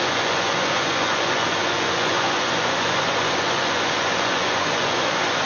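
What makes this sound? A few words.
vacuum cleaner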